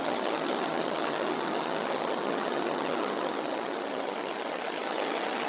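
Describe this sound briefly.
Rushing water of a rocky mountain stream cascading over boulders and small falls: a steady, dense rush with no break.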